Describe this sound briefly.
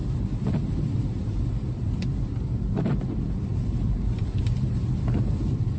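Steady low rumble of a car's tyres and engine on a wet road, heard inside the cabin.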